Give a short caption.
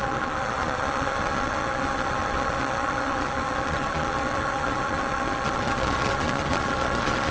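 Walkera Scout X4 quadcopter's electric motors and propellers whining steadily in flight, a stack of several tones that shift a little in pitch now and then as the aircraft manoeuvres, over a constant rushing noise, heard from the camera mounted on the drone.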